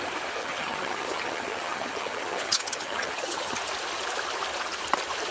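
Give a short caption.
Shallow stream running and trickling steadily over stones, with a few short handling noises from close by.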